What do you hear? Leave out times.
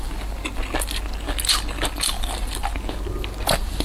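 Close-miked eating sounds of a person chewing rice and stir-fried noodles: many short wet clicks and smacks of the mouth.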